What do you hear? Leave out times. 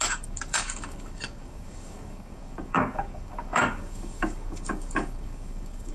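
Metal spoon clinking and scraping against a glass bowl and a ceramic serving dish while thick strained yogurt is spooned out.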